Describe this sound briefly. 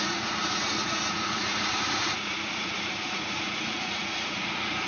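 Bandsaw sawmill running steadily as its blade cuts through a slab of hard acacia wood.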